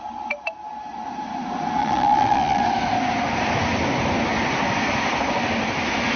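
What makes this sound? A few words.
train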